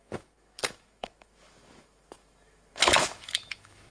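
Handling sounds of packing a suitcase on a bed: three short sharp clicks about half a second apart, then a louder clattering rustle about three seconds in, followed by a couple of quick clicks.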